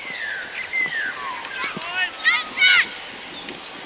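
Birds calling in the trees: a few falling whistled notes, then two loud harsh calls about two and a half and three seconds in.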